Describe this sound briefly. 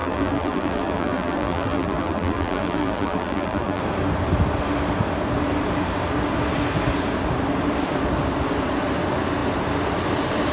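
Steady low drone of a cargo ship's machinery with a constant hum, and wind buffeting the microphone a few times.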